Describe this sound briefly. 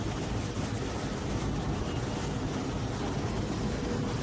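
A large engine or heavy machine running steadily, a dense rumble with a faint constant hum above it.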